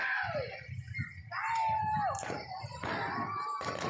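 People's voices shouting and calling out, with a few sharp cracks near the end.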